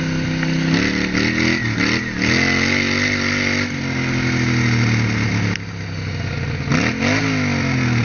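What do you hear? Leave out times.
Outlaw racing lawnmower's engine at full throttle, heard up close from on board.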